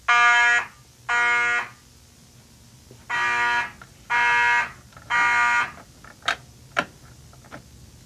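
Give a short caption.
Mechanical fire alarm horns sounding the temporal-3 evacuation code.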